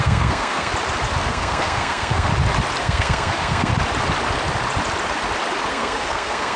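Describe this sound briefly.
Steady rushing of a shallow river flowing over gravel.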